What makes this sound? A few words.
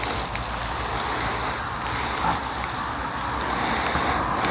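insects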